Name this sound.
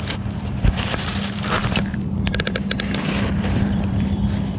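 trolling motor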